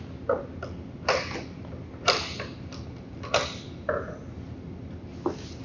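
A hand rummaging for and drawing paper tickets from a wooden raffle drum: short, irregular rustles and clicks, about eight of them, stopping about five and a half seconds in.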